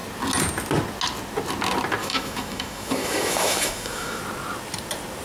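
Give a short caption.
Audio cable plugs being pulled from and pushed into the back of a headphone amplifier: several sharp clicks and knocks, with soft cable rustling between them. The mains hum stays silent while the interconnects are unplugged.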